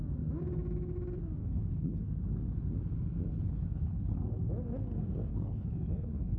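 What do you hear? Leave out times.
A procession of motorcycles, cruisers and sport bikes among them, riding slowly past at low speed with their engines running in a loud, steady low drone.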